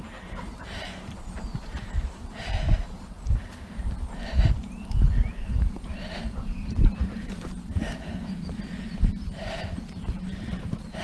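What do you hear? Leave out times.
A person breathing hard, out of breath from climbing a steep path.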